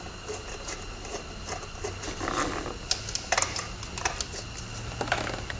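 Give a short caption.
Hand ratchet clicking in short, irregular runs as engine-mount bracket bolts are undone, with metal clinks from the socket and tools, over a steady low hum.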